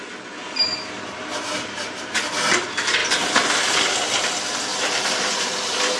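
Two slow juicers running together, a stainless-steel Angel twin-gear juicer and an Omega VRT 350 vertical single-auger juicer, crushing carrots. A steady motor hum runs throughout, and from about one and a half seconds in it is joined by dense crackling and crunching as the carrots are fed in and broken up.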